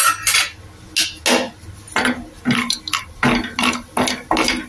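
Wooden spatula stirring cashews frying in ghee in a non-stick pan, scraping and knocking against the pan in a quick run of strokes, about two or three a second.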